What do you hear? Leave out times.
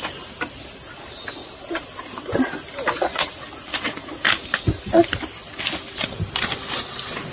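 Insects chirping steadily in a high, pulsing drone, with scattered knocks and clicks of handling.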